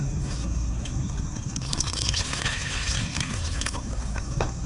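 Crab stock trickling from a plastic bowl into a steel pot of soup base. The pour runs from about two seconds in for a couple of seconds.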